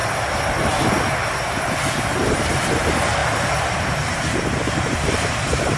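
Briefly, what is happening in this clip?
Turboprop engines of C-130 Hercules transports running steadily at taxi power, a continuous mix of propeller and turbine noise.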